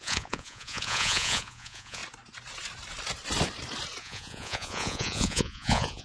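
Plastic wrapping and a paper-and-plastic pet pee pad rustling and crinkling as the pad is taken from its pack and spread into a plastic toilet tray, with a few dull knocks, the loudest near the end.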